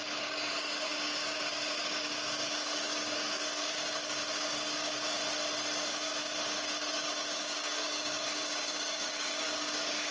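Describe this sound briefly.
CNC router spindle running with its bit carving grooves into a board: a steady motor whine over the noise of the cut.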